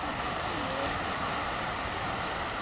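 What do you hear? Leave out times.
Riverside Geyser erupting: a steady rushing hiss of water and steam jetting from its vent over the river.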